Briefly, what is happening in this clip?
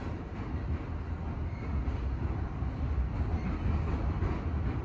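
Inside an R62A subway car running through a tunnel: a loud, steady rumble of wheels on rail, with a few sharp clacks.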